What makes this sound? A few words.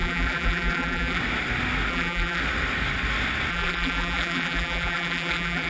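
snowmobile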